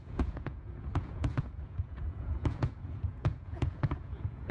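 Aerial firework shells bursting in quick, irregular succession: about a dozen sharp bangs over a continuous low rumble.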